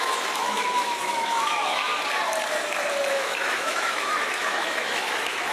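Audience applauding and cheering, with long shouted cheers heard over the clapping.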